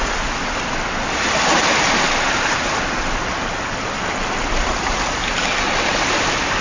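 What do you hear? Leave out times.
Low sea waves washing in over a flat sandy beach and rocks.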